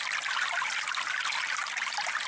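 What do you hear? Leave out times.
Calm flowing water trickling steadily, with many small quick splashes and no change in level.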